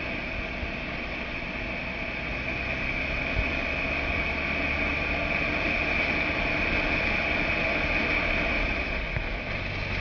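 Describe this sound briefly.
4x4 driving across a dry salt pan, heard from the bonnet: a steady engine drone with tyre and wind noise.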